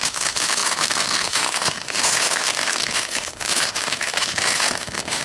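Foil trading-card pack wrapper crinkling and crackling as it is torn open by hand, louder about two seconds in and again around four seconds.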